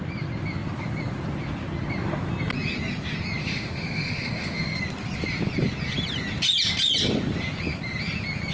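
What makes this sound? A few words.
parakeet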